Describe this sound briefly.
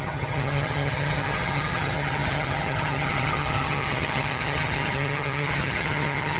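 Engines of classic cars running as they pull away slowly one after another.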